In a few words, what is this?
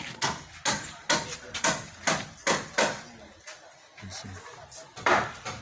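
wood chopping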